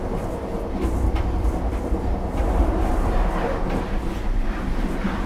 grafing station, inside arriving train
recorded june 6, 2008. - project: "hasenbrot - a private sound diary"
Grafing, Germany